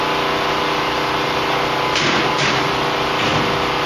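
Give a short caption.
Steady machine hum with several even tones.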